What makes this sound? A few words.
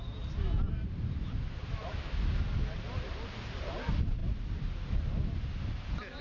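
whistle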